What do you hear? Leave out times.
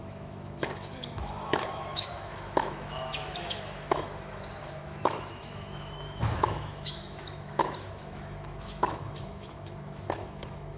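Tennis serve and baseline rally on a hard court.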